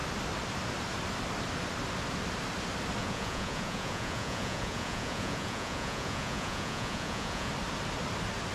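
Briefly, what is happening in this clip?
Steady rush of white-water river rapids tumbling over bedrock.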